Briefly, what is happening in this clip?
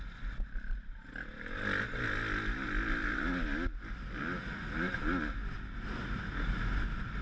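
Honda CRF450 dirt bike's single-cylinder four-stroke engine heard from the rider's helmet camera, revving up and down repeatedly while the bike is ridden hard, with wind noise over the microphone.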